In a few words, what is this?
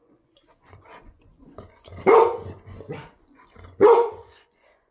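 dog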